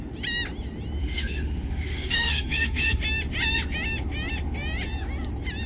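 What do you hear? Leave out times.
Seabirds at a nesting colony calling.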